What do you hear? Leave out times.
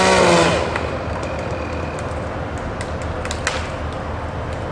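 Chainsaw running at full throttle in two bursts.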